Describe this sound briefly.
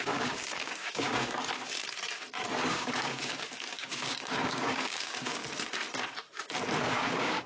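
Hands crushing blocks of pink-dyed reformed gym chalk, a dense, continuous crunching and crackling as the hard chalk cracks and crumbles between the fingers.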